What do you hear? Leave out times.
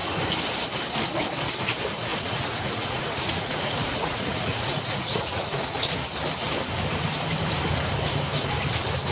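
Night insects chirping.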